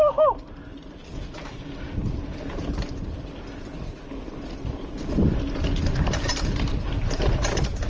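Mountain bike rolling along a dirt forest trail: a steady rumble of tyres and wind on the microphone, with scattered rattles and knocks from the bike, getting louder about halfway through. Near the start, three quick pitched chirps.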